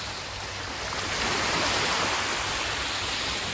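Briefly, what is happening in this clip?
Sea waves washing onto the shore.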